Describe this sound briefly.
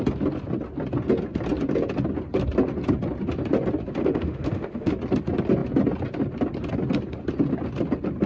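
Rain falling on a parked Mercedes, heard from inside the cabin: a dense, irregular run of small taps from drops striking the car's body and glass.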